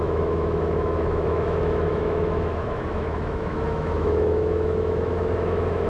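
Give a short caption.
Jeep Renegade driving, its engine and tyres making a steady low drone. A humming tone in it dips and rises a little in pitch with engine speed a few times.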